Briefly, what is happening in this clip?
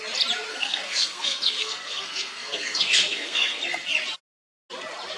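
Many short, high-pitched chirping calls, overlapping and continuous.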